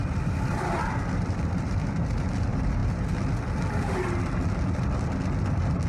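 Inside a vehicle driving through heavy tropical-storm rain: a steady low road-and-engine rumble with rain hitting the windshield, and the windshield wiper sweeping twice, about three seconds apart.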